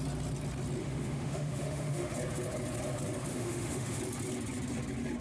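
Classic V8 cars driving slowly past one after another with loud exhaust: a 1955 Chevrolet pulling away, then a Chevrolet Nova rolling by close. The deep exhaust note of the first car fades about one and a half seconds in as the next car's higher engine note comes up.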